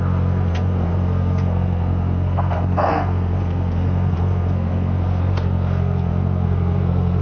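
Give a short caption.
Honda CBR650F's inline-four engine idling steadily.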